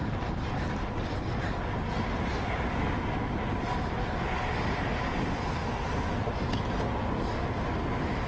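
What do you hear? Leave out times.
Steady wind rush buffeting the microphone of a camera carried on a bicycle riding fast on asphalt, with faint steady hum from the tyres and drivetrain under it.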